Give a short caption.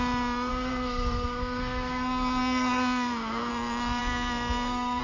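Kyosho FW06 1/10-scale nitro RC touring car's small glow engine running at high revs as the car drives. It holds a steady high-pitched note that dips briefly several times as the throttle is lifted.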